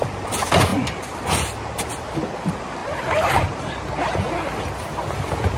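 A padded gear bag set down on icy, crusted snow with a sharp thump about a second in, followed by scattered knocks, rustling and crunching as it is handled.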